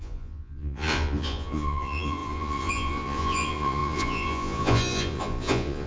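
Subway train noise, a loud rumble with a steady high wheel squeal, comes in suddenly about a second in as the elevator doors slide open. A sharp clank comes near five seconds and another shortly after.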